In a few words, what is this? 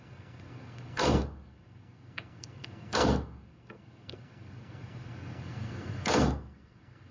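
pistol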